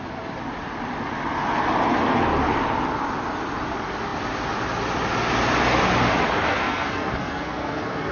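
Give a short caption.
Cars passing one after another on a wet road: a steady traffic hum.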